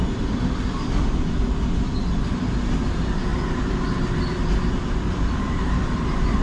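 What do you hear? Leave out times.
Düsseldorf Airport SkyTrain, a suspended monorail people mover, running: a steady low rumble with a faint, even whine above it.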